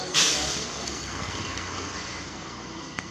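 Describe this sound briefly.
Several sharp clicks with a bright ringing edge over a steady street background.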